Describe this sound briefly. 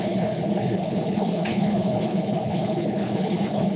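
Steady hum of an electric fan motor, unchanging throughout, with a few faint taps of a wooden spoon against a cooking pot.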